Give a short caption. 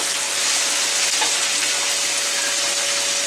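Sliced onions frying in hot oil in a frying pan, a steady sizzle.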